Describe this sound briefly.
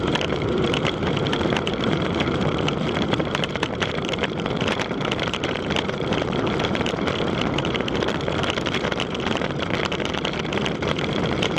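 Steady, loud rush of wind buffeting the microphone of a bicycle-mounted camera, with tyre and road noise underneath, typical of a fast road-bike descent.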